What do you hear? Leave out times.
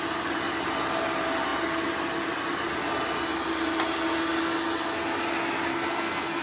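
1992 Hoover Elite 2 upright vacuum cleaner running while pushed back and forth over carpet.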